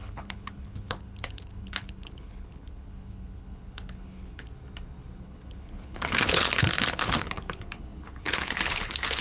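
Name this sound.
plastic bag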